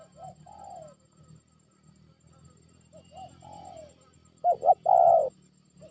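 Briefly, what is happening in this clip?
Spotted dove cooing.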